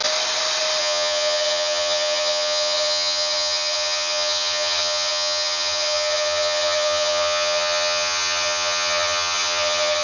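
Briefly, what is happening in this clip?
Handheld electric router running at full speed with a steady high whine, its small bit cutting a shallow groove about 3 mm deep along a carving outline in wood. The pitch wavers slightly now and then as the cut loads the motor.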